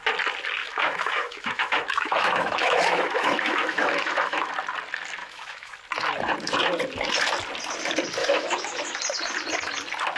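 Water sloshing and splashing in a large steel tub as a steel ladle stirs and mashes soaked falsa berries, with quick knocks and scrapes of the ladle against the tub. The stirring pauses briefly a little past halfway, then starts again.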